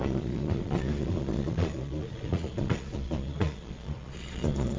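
Express train coach wheels clattering over the points as the train crosses onto another track, with sharp knocks at uneven intervals over the steady rumble of the running train, heard at an open coach door.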